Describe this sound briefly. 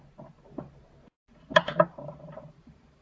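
A small screwdriver clicking and scraping against the plastic and metal parts of a BlackBerry Bold 9790 being taken apart: a run of small, quick clicks.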